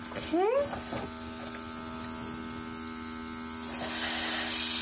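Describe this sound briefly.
Small airbrush makeup air compressor running with a steady hum.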